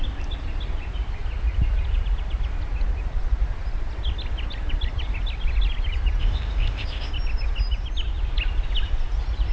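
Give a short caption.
Birds singing in several bouts of rapid repeated notes, over a steady low rumble.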